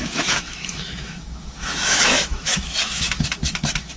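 Hands brushing and rubbing sawdust off wooden cladding board around a freshly cut hole, with one louder swish about halfway through and a few light taps and knocks after it.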